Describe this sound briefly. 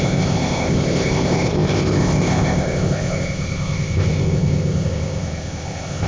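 A motor engine running steadily, with a low, even hum that swells and eases slightly.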